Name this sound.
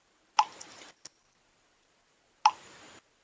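smartphone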